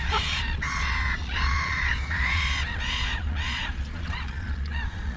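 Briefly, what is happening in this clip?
Domestic white geese honking.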